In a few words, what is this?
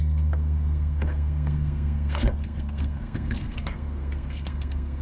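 locking pliers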